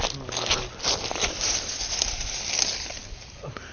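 Boots walking through long pasture grass, a run of irregular swishing, crunching steps with rustling of the grass as the shed antler is reached and lifted, dying away about three seconds in.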